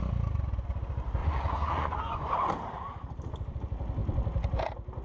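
Motorcycle engine running at low speed with a steady, evenly pulsing low throb. It gets louder and noisier for about a second around one to two seconds in, and a couple of sharp knocks come near the end.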